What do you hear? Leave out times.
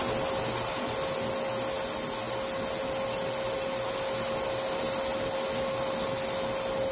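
Bosch brake lathe spinning a brake rotor while its cutting bits resurface both faces.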